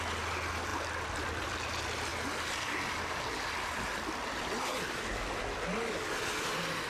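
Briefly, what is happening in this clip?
Creek water rushing steadily over a shallow rocky riffle.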